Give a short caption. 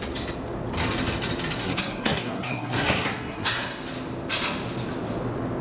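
Steel pipe gate being unchained and swung open.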